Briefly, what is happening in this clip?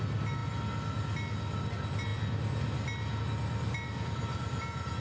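Union Pacific diesel locomotives heading a loaded coal train slowly up a steep grade, their engines running hard under heavy load. A steady deep rumble with a constant high whine over it.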